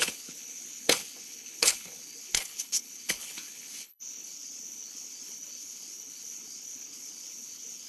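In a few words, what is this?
machete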